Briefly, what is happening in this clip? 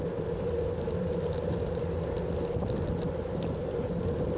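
Steady riding noise of a road bike at about 33 km/h: wind rushing over the microphone and tyres rolling on asphalt, with a constant hum.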